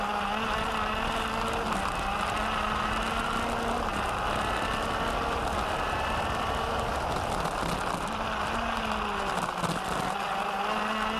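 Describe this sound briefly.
Racing go-kart engine heard from on board, running hard at high revs.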